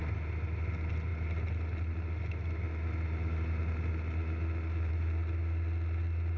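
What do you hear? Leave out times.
Motorcycle engine running steadily while the bike cruises along a road, with a strong low rumble.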